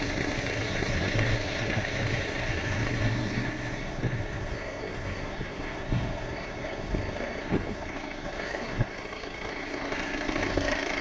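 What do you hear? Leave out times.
Toyota Hilux 2L 2.4-litre four-cylinder diesel engine idling steadily, with a low even hum.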